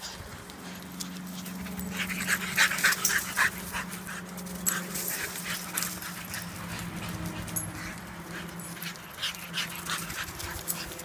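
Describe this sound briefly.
Two pit bulls playing and running.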